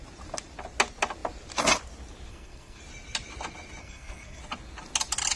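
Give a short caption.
Scattered light clicks and taps of hand tools working on the fittings of a bent aluminium motorbike carrier on the back of a camper van, irregular.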